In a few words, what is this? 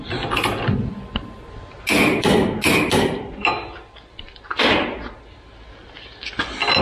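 cordless ratchet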